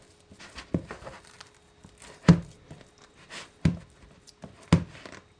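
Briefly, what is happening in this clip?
Wet, sticky bread dough being squeezed and mixed by hand in a plastic bowl: irregular squelching and tearing of the dough, with sharp knocks of hand and wooden spoon against the bowl.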